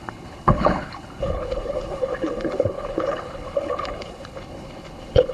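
Underwater recording: gurgling, bubbling water over a steady hum, with two sharp knocks, one about half a second in and a louder one near the end.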